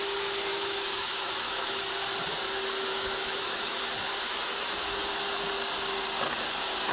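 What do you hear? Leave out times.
Steady whirring of a running motor under a broad hiss.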